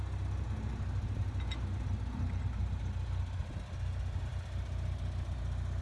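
An engine idling steadily with an even low hum, with one light click about two seconds in.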